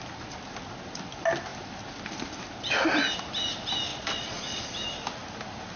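Light rain dripping on a wet stone patio: a faint steady hiss with scattered drip ticks and a sharper tap about a second in. About two and a half seconds in comes a brief louder rustle, then a string of five or six short high chirps over the next two seconds.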